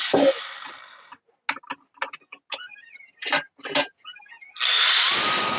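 Angle grinder with a worn-down abrasive cut-off disc: the cut stops and the disc runs down over about a second, followed by a few scattered clicks and knocks. About four and a half seconds in, the grinder bites into the steel bar again with a sudden loud cutting noise.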